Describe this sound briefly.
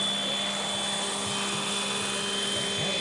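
Electric RC scale helicopter on Align T-Rex 500ESP mechanics, with a Scorpion brushless motor and a three-blade rotor head, flying low. Its rotor and motor give a steady whine.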